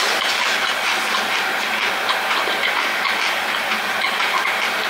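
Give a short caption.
A person chewing crisp fried food close to the microphone.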